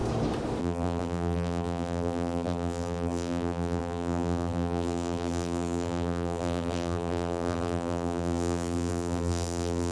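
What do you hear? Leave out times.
Ichibata Electric Railway 5000 series electric train (ex-Keio 5000 series) running at speed, heard from inside the passenger car: a steady rumble of wheels on rail under a constant hum.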